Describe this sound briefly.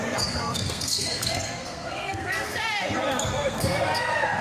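A basketball being dribbled on a hardwood gym floor during a game, with players' footsteps and indistinct shouting voices in a large gym.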